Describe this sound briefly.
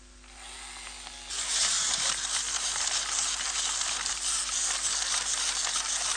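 i-Cybie robot dog walking: its leg gear motors give a dense, fast clicking whirr.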